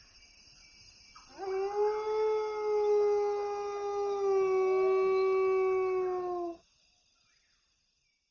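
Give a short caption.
A wolf howling.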